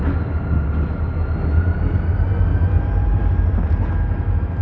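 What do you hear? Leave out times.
Two CSX diesel freight locomotives pulling a train away, their engines giving a steady low rumble.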